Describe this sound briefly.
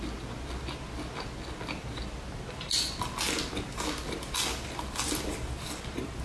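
A person chewing, with small mouth clicks.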